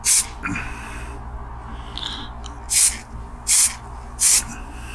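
Aerosol spray paint can giving short bursts of white paint, about five quick hisses each lasting a fraction of a second: one near the start, then four in a row, evenly spaced, from about three seconds in.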